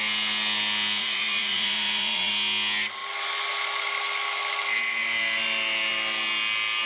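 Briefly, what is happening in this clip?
Cordless angle grinder with a cutoff wheel cutting ribs off a plastic UTV hood panel.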